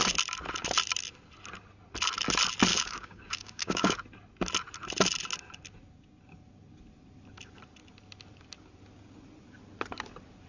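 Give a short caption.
Close handling noise from a handheld camera being moved about and set down.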